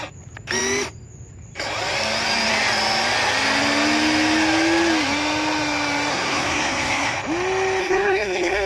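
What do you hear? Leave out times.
Electric motors of a Huina remote-control model excavator whining as the arm and bucket work, the pitch sagging lower at times.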